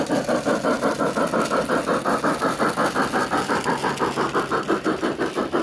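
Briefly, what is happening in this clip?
Piko BR 24 model steam locomotive's MyLocosound sound card playing fast, even steam chuffs through the model's small loudspeaker while it runs.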